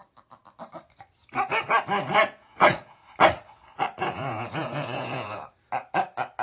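A dog making a run of short grumbling vocalizations that waver up and down in pitch. There are two sharp, loud barks about three seconds in, then a long wavering vocalization and more short grumbles.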